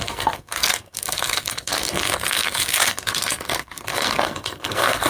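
Plastic biscuit wrapper crinkling as it is opened by hand, crackling on and off with a few brief pauses.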